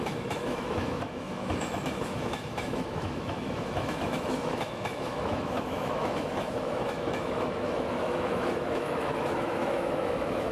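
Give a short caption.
An electric InterCity 225 passenger train, Mark 4 coaches pushed by a Class 91 locomotive, rolling past while arriving at a platform.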